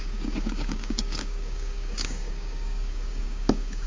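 Felt-tip marker writing on paper: a quick run of short strokes in the first second and a half, a few more a little later, and one sharp tap near the end, over a steady low electrical hum.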